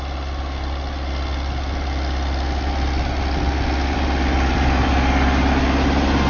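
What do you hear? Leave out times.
Farm tractor's diesel engine working under load as it pulls a tined cultivator through tilled soil, a steady low drone.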